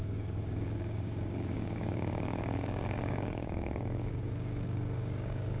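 Harley-Davidson Low Rider S's air-cooled V-twin running steadily at cruising speed through an aftermarket exhaust, heard from the rider's seat with wind rushing over the mic, the wind swelling about halfway through.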